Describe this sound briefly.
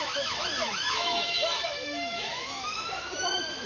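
Emergency-vehicle siren close by.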